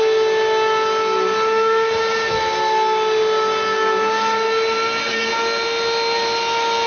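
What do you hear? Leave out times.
Bissell PowerForce Compact bagless upright vacuum cleaner running as it vacuums a rug: a loud, steady, high motor whine, its pitch dipping slightly now and then.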